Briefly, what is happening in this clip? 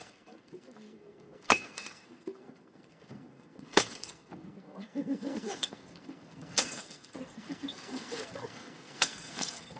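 Empty glass bottles dropped one at a time into a street glass-recycling bin, each landing with a sharp clink, some of them breaking inside.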